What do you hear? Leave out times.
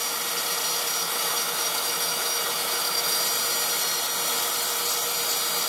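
CNC router spindle running with a small cutter milling 6061 aluminium plate: a steady, loud high-pitched whine over the hiss of the cut.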